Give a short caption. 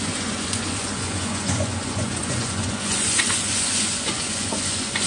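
Noodles, sausage and onion stir-frying in a stainless steel wok: a steady sizzle, with a wooden spatula scraping and clicking against the pan as the noodles are tossed.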